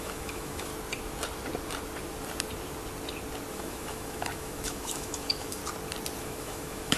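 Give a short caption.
A person chewing and biting mouthfuls of fresh vegetables and sticky rice close to the microphone, with scattered small crunches and mouth clicks over a faint steady hum.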